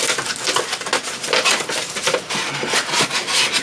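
Cardboard box and packing being handled as a computer power supply and its cables are lifted out: an irregular run of rustles, scrapes and light knocks, with the loudest knock just before the end.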